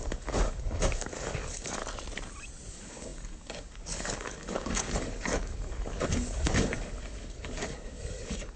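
Handling noise as an upside-down electric mountain bike is turned back onto its wheels on gravel: a run of irregular knocks, rattles and scuffs from the frame, wheels and gravel, with a brief hiss near the end.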